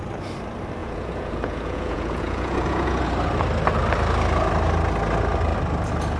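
A vehicle engine's low rumble that builds up over about five seconds and then eases off, with a few light clicks.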